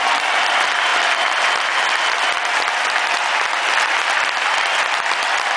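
A large arena audience applauding steadily after a high-bar dismount.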